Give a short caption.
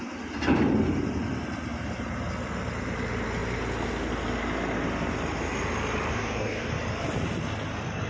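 Heavy diesel machinery running steadily.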